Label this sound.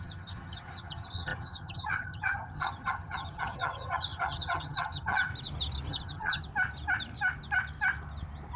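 chicks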